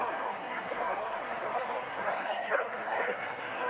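Many overlapping short yelps and whines, each rising and falling in pitch, with no beat underneath.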